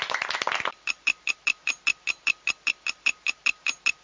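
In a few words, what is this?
clicks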